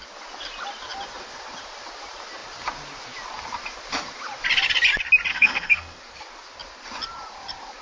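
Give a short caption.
Wild birds chirping and calling over a steady hiss.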